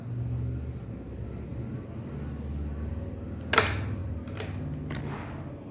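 Handling noise from a charging cable and plastic charger adapter being handled over a table, under a low rumble. A sharp click a little under four seconds in, then a few fainter clicks.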